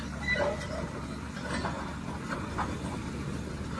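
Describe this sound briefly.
A tracked excavator's diesel engine running steadily, with scattered short knocks and clinks over it.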